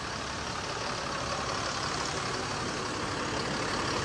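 Large tour bus's diesel engine idling steadily, growing slightly louder toward the end.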